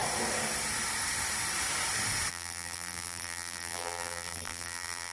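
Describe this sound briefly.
A man urinating.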